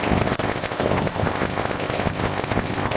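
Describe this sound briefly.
Steady rain falling, an even hiss of drops that keeps up without let-up.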